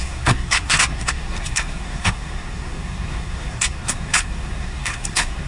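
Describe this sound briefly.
Lego bricks being pulled apart by hand as a built garbage truck model is dismantled, with many irregular sharp clicks as pieces snap off and drop into a plastic tub.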